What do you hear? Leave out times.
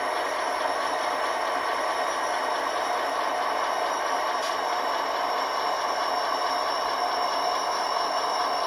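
Model San Diego Imperial Valley Railroad diesel locomotives running slowly along the track with a flatcar in tow. They make a steady mechanical rattle with a thin, high, steady whine over it and a few faint clicks.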